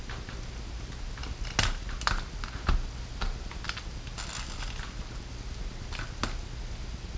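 Small plastic ball links on a Blade 230 S micro helicopter's rotor head being popped off the inner swashplate's ball ends by hand: scattered light clicks and parts handling, with a few sharper snaps about two and three seconds in.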